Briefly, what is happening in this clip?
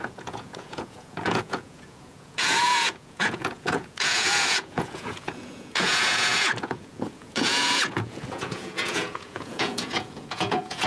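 Undercarriage splash shield being refitted beneath a car: a series of short scraping, rattling bursts as the panel is handled and fastened into place.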